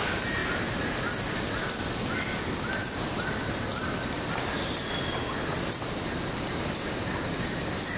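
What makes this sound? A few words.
forest ambience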